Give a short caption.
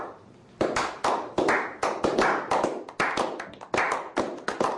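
A small group of people doing a slow clap.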